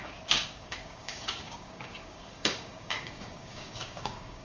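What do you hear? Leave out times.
Tarot cards being drawn and laid down on a cloth-covered table: a string of light, irregular clicks and taps.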